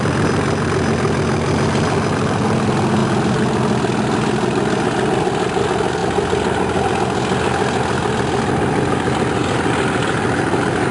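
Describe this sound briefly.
Class 37 diesel locomotives' English Electric V12 engines running hard under power.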